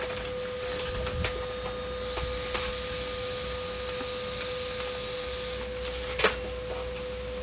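HP LaserJet 1010 laser printer running through a print job: a steady mechanical hum with scattered clicks from the paper path, a sharp click about two-thirds in, and the motor stopping near the end. It runs without the rough grinding noise that was its fault, which the repair has cured.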